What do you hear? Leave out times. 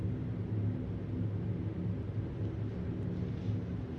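Steady low rumbling drone from a sci-fi film soundtrack.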